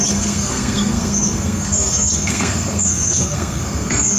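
A series of short, high-pitched chirping animal calls, about six in four and a half seconds, each rising and falling in pitch, over a steady outdoor background hum.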